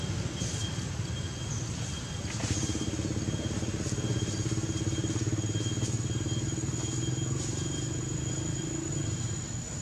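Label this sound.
vehicle engine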